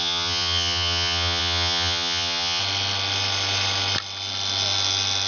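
Steady buzzing hum of a running vacuum sputtering rig, with its vacuum pump and high-voltage supply on while the silver plasma burns. A single sharp click comes about three and a half seconds in, and the hum dips for a moment and then recovers.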